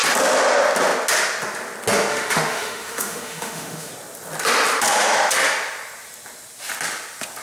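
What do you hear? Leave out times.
Skateboard on a concrete floor during repeated trick attempts.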